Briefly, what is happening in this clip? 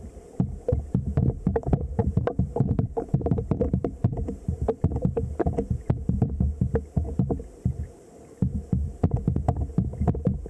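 Muffled underwater sound of a flowing river: a continuous low rumble of moving water with many small clicks and knocks.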